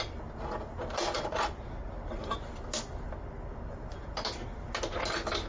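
Scattered clicks and clinks of a small metal wrench and bolts working on a metal TV-mount bracket on the plastic back of a TV, the sharpest click about a second in and a quicker run of clicks near the end.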